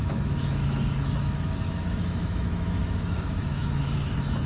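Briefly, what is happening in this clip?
Inside the driver's cab of an NS DDZ double-deck intercity train.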